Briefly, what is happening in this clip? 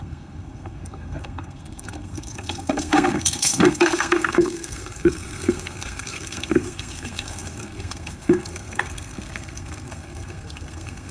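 Engine coolant draining from a Honda CB1300 into a plastic bucket: a thin stream trickling and splashing into the bucket.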